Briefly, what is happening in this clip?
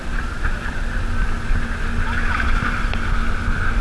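Wind on the microphone and water slapping against a pedal catamaran's floats, with the steady drone of a distant motorboat towing a banana boat.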